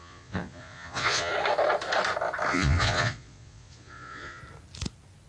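Handling noise from a plastic stereo head unit being turned around on a table: a click from the front panel, a stretch of clattering and scraping, a low thump about two and a half seconds in, a brief faint tone about three and a half seconds in, and a sharp click near the end.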